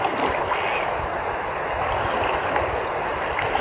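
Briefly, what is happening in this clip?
River current running past stones at the water's edge, a steady wash of water.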